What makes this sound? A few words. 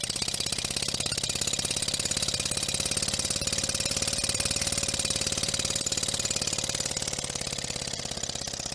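outboard motor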